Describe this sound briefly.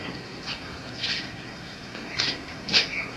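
Birds in an aviary.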